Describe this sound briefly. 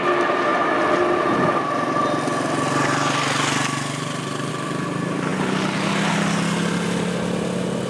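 Freight train rolling past, its wheels clattering on the rails, with steady ringing tones held over the noise.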